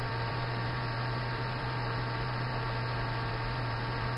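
Steady low electrical hum with an even background hiss, unchanging throughout, typical of the recording chain's noise floor.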